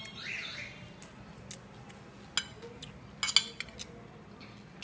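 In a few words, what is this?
spoon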